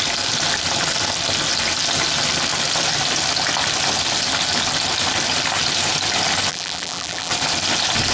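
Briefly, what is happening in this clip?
Breaded pork cutlets (tonkatsu) deep-frying in hot oil: a steady sizzle with frequent small crackles and pops.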